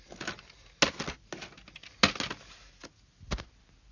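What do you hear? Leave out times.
VHS tape cases being handled and shifted on a wooden tabletop: rustling with a string of sharp plastic knocks and clacks.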